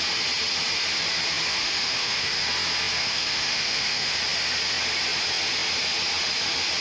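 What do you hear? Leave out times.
Band sawmill running and its blade cutting lengthwise through a mahogany log: a loud, steady, high-pitched hiss and whine.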